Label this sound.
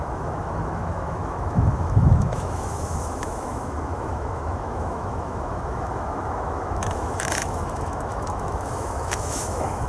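rustling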